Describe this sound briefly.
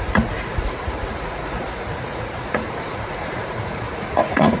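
Folding knife slicing a dry sausage against a hard camp-table top.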